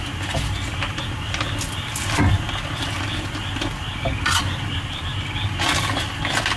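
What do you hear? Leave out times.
Clay donabe rice pot handled as cooked rice is served.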